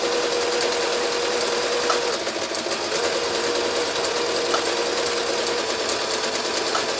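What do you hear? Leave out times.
Singer Brilliance domestic sewing machine running steadily as it zigzag-stitches through denim along a trouser seam, finishing the raw edge in place of an overlocker.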